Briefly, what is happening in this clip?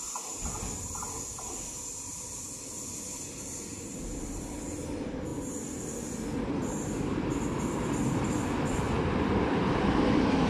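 A double-deck TGV high-speed train runs in along the platform.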